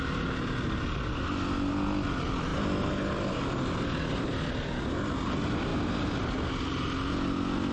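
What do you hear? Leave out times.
Off-road racing dirt bike engine revving up and down again and again as the rider accelerates, shifts and backs off, with no let-up in the engine sound.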